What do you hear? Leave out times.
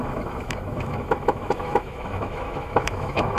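Car driving on a snowy road, heard from inside the cabin: steady road and engine noise.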